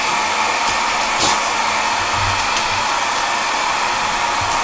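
Hand-held hair dryer blowing steadily, with a sharp click about one and a half seconds in.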